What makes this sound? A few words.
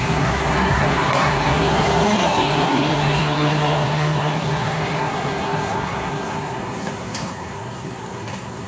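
engine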